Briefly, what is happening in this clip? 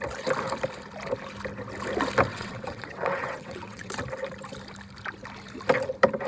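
Kayak paddling: the paddle blades dipping and splashing through the water in irregular strokes, with a few sharp knocks mixed in.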